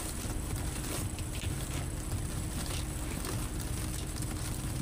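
Light rustling and crinkling of deco mesh being scrunched and tucked into a wreath frame by hand, with scattered small crackles and clicks.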